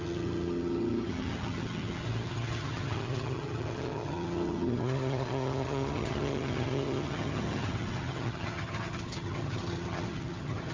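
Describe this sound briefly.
Folkrace car's engine heard from inside the cabin while racing on a dirt track.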